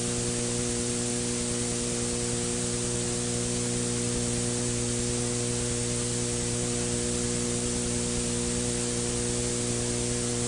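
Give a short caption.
Steady electrical mains hum with several evenly spaced overtones under a constant hiss, on an old recording's audio track, with no programme sound.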